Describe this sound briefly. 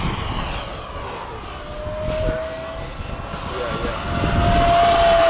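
70mm electric ducted-fan RC F-16 jet making two fast passes. Each is a rushing whine that swells, peaks and drops in pitch as the jet goes by.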